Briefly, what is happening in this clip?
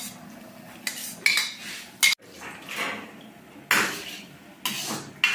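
Metal ladle clinking and scraping against a steel wok as a thin sauce is stirred, in a string of sharp knocks.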